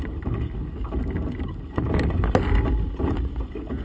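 A cloth flag flapping hard in gusty wind close to the microphone, with irregular sharp snaps, the loudest about two and a half seconds in, over a low rumble of wind buffeting the microphone.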